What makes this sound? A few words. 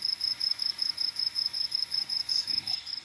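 insect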